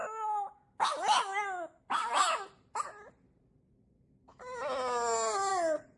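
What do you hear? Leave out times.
French bulldog puppy howling.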